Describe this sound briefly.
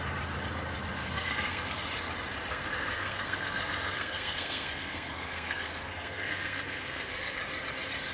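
CT Rail Hartford Line push-pull commuter train pulling out and rolling away, its diesel locomotive working at the far end and the wheels running on the rails.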